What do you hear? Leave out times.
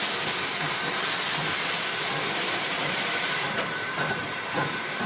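Narrow-gauge steam locomotive starting away, heard from the cab.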